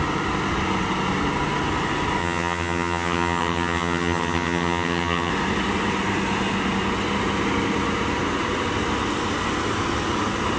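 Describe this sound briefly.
Heavy diesel trucks' engines running steadily under load.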